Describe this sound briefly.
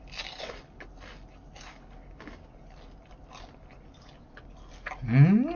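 Close-miked bite into crusty ciabatta bread.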